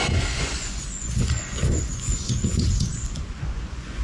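Hand screwdriver turning out the Torx crankcase screws of a Stihl MS 200T chainsaw: scattered light clicks and metal-on-metal scraping, with a faint high squeak over the first three seconds.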